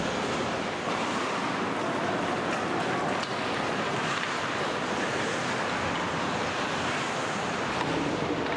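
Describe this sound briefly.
Steady rushing noise of an ice hockey game in play in an indoor rink, with skates on the ice and the hall's echo, and no single sound standing out.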